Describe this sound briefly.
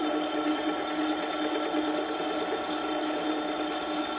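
Benchtop drill press running at its lowest speed, a 3/8-inch bit boring an injector hole through a fuel rail; a steady motor whine that holds even pitch throughout.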